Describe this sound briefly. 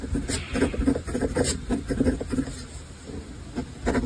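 Fine nib of a Pilot Prera fountain pen scratching faintly across paper in many short strokes, with brief pauses between words. The nib has a little feedback and writes without skipping.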